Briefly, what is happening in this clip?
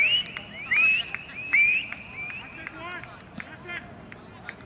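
Cricket fielders shouting together in celebration of a wicket.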